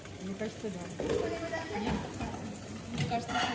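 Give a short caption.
People talking over a light sizzle of oil in a hot frying pan on a gas burner.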